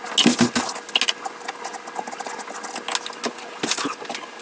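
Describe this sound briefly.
A watercolour brush working on paper: many faint, irregular taps, dabs and clicks as paint is laid on, over a faint steady hum.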